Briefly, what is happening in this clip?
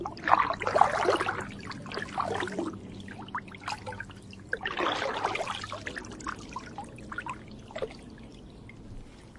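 Kayak paddle strokes in calm water.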